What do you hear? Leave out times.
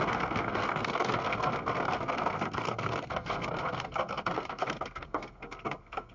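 Hail and rain hitting a parked pickup truck.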